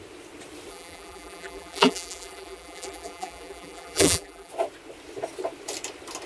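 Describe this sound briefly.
Sharp knocks and small clicks of wooden pieces and tools being handled on a workbench.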